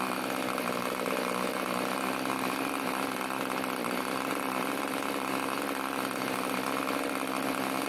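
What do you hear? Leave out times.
OS Max FP40 two-stroke glow engine turning an 11x5 propeller.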